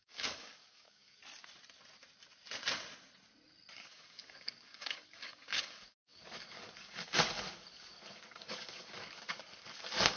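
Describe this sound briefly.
Palm fronds rustling and crackling as they are handled and laid on a roof.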